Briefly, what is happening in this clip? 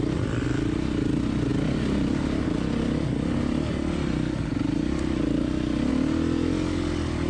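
Vintage vehicle's engine running continuously with a steady drone, its pitch shifting a little as it goes.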